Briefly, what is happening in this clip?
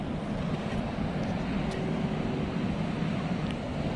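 Ocean surf breaking and washing over a rocky reef, a steady rush, with wind rumbling on the microphone.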